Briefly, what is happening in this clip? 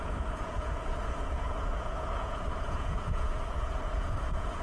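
Whitewater rapids rushing around a kayak, a steady roar with low rumbling wind noise on the microphone.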